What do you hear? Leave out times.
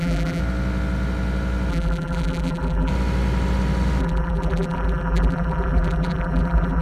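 MQ Power WhisperWatt 45 diesel generator running steadily, its Isuzu B-4BG1 four-cylinder diesel giving a constant low hum.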